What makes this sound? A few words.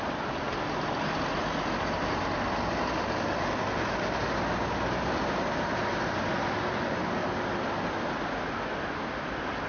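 tram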